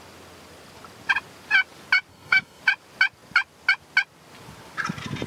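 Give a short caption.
Turkey yelping.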